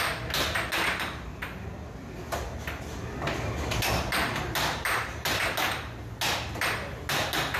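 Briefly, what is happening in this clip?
Air hockey puck and plastic mallets clacking: sharp hard hits in quick volleys as the puck is struck and rebounds, with a few short lulls, over a steady low background hum.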